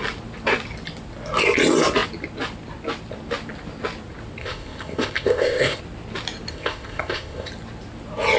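Eating with a metal spoon from a ceramic bowl: light clicks of the spoon against the bowl and chewing. There is a short loud slurp about one and a half seconds in and a longer slurp near the end as the bowl is drunk from.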